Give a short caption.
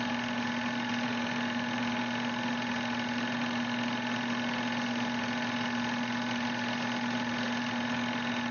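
Sears Tower home-movie projector running, its motor and film mechanism making a steady, unbroken whirring hum.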